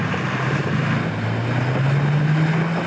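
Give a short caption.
A 4x4's engine working hard in mud.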